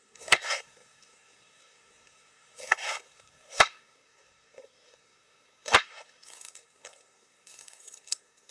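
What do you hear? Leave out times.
Sharp knocks during food preparation.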